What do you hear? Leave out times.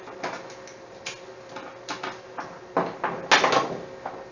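Light clicks, taps and knocks of cable connectors and plastic parts being handled and plugged together on a table, as a network-cable video transceiver is fitted to BNC leads.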